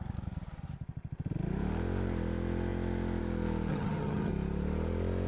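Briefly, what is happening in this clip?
Moped's small engine running under way, its pitch rising and falling with the throttle.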